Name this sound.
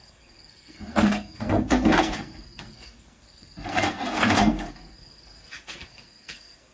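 wood knocks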